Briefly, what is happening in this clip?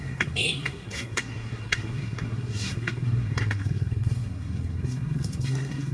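A motor vehicle running: a low drone that swells and eases a few times, with scattered clicks and knocks over it.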